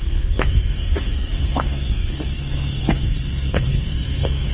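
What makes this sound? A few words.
footsteps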